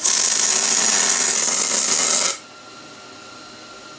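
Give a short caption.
MIG welder striking six short welds, joining steel tubes to a steel base plate.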